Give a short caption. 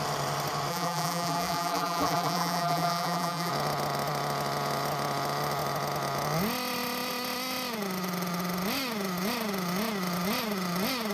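Nitro glow engine of a 1/8-scale off-road RC car idling steadily.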